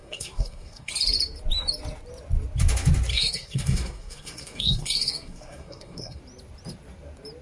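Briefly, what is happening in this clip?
Canary nestlings begging.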